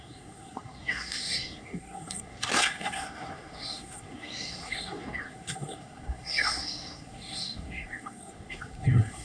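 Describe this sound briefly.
Birds chirping in short, scattered calls over a faint, evenly repeating high note.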